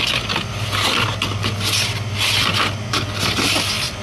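Carded Hot Wheels cars in plastic blister packs rustling and clacking as they are flipped through by hand, a string of short, irregular crinkles over a steady low hum.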